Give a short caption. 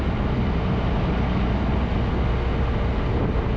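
Triumph Tiger 1200's three-cylinder engine running under way, heard from on the motorcycle, its note rising and falling.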